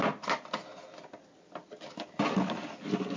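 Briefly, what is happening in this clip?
A cardboard fingerboard box and small objects being handled on a wooden desk: a few sharp knocks and scrapes with soft rustling between them.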